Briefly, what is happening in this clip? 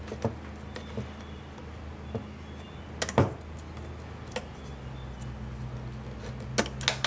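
Light, scattered clicks and taps of a plastic trail camera and a cutter being handled, over a steady low hum.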